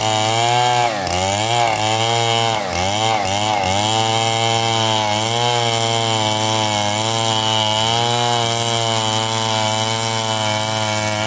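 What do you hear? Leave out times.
Two-stroke Stihl chainsaw ripping a log lengthwise into planks, running at high revs under load with its pitch wavering as the chain cuts.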